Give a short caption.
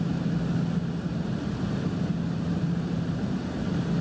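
Cabin drone of a de Havilland Canada DHC-6-300 Twin Otter in cruise: its two Pratt & Whitney PT6A turboprop engines and propellers run steadily.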